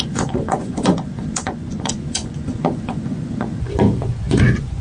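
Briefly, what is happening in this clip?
Phillips screwdriver backing a screw out of a sliding patio door's handle: a string of small, irregular metal clicks and ticks.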